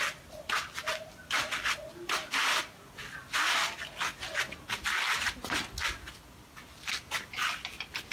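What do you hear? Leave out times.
Puppies scampering and playing on a concrete floor: quick runs of light ticking and irregular scuffling clicks.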